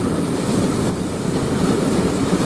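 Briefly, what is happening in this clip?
Steam-hauled passenger train running at speed, heard from an open carriage window: a steady rumble of wheels on rail with wind buffeting the microphone.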